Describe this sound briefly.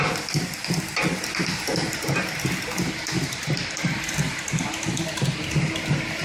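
Savema friction feeder and conveyor belt running, feeding plastic cards.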